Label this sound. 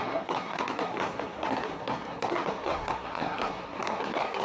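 fireworks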